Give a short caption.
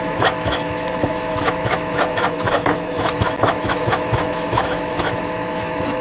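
Chef's knife slicing apricots on a wooden cutting board: faint, irregular taps of the blade against the board, a few louder than the rest. A faint steady hum runs underneath.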